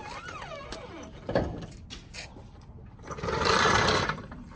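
Floor jack being let down under a pickup's front end, with a sharp knock about one and a half seconds in. Near the end comes a louder rushing noise lasting about a second.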